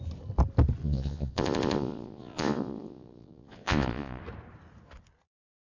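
Gunfire in a firefight: scattered sharp shots, a rapid burst of about six shots about a second in, then two heavy reports with long echoing tails, the last near four seconds. The sound cuts off abruptly near the end.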